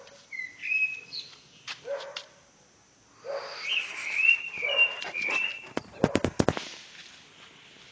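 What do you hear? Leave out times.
Dog barking in short repeated bouts.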